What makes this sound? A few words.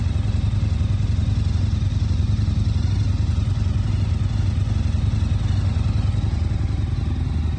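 motorcycle engine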